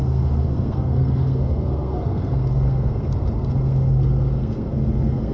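Steady low drone of a motor running, with a few light clicks near the end.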